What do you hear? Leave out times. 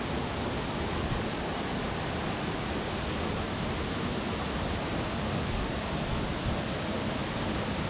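Waterfall cascading over boulders into a rock pool: a steady, loud rush of falling water.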